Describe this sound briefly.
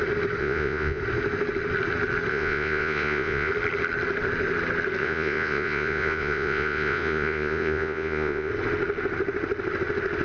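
Helicopter hovering just above the ground, its engine and rotor running steadily, heard close up at the open cabin door.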